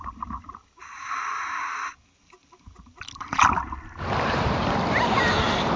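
Muffled underwater sounds of a scuba dive in a river, with a short stretch of bubbling noise and a near-silent moment, then a splash as the camera breaks the surface about three and a half seconds in. After that comes a steady rush of water noise.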